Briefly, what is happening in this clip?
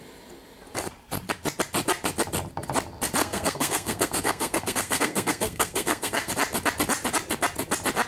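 Leatherman Blast multi-tool's folding saw blade cutting through a scrap wood board in rapid back-and-forth strokes.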